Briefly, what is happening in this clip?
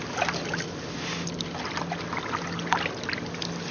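Kayak paddling on calm water: a double-bladed paddle dipping in and pulling through in an easy rhythm, with water splashing and dripping off the blades and scattered sharp clicks, over a steady low hum.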